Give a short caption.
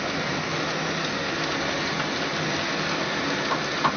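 A Graham Farish N gauge Class 20 model locomotive hauls a long train of tank wagons around the track, making a steady rolling hiss of small wheels on the rails.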